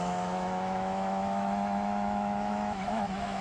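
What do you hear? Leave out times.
Yamaha R6's 600 cc inline-four engine under way.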